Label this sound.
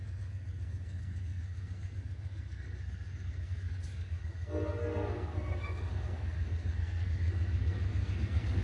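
train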